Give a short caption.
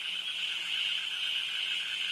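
Loud, continuous high-pitched chorus of tropical cicadas and crickets with a slight pulsing.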